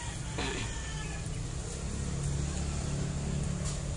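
Chickens clucking faintly over a steady low rumble that swells slightly about one and a half seconds in.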